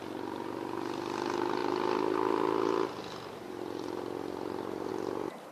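Motorboat engine droning steadily, a noise loud enough to stop the talk. It swells until about three seconds in, drops back, then carries on and cuts off abruptly near the end.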